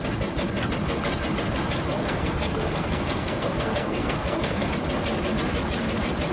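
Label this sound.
steam locomotive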